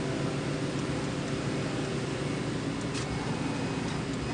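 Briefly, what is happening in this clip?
Mori Seiki SL-3H CNC lathe running under power: a steady machine hum, with a few clicks and clunks as the tool turret indexes.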